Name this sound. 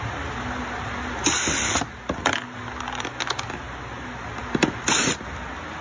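cordless drill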